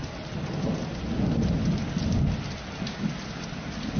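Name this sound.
thunderstorm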